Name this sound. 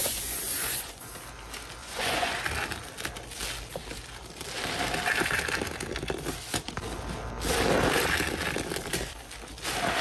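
sponge squeezing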